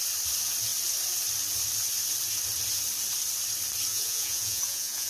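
Ground onion-tomato masala paste sizzling steadily in hot mustard oil in a kadhai, with a few light clicks near the end.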